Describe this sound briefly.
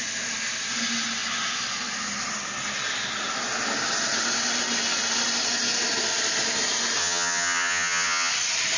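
Mantua 2-6-6-2 articulated model steam locomotive running on a layout, giving a steady steam-like hiss.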